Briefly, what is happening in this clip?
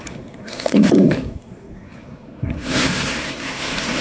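Thin plastic grocery bags crinkling as they are handled.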